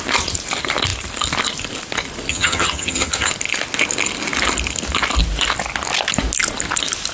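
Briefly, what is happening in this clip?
Close-miked chewing and biting of shrimp fried rice, with the clicks and scrapes of a metal fork digging into the rice in a hollowed pineapple shell.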